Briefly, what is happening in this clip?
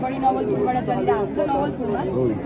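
Speech only: people talking in conversation, with chatter around them.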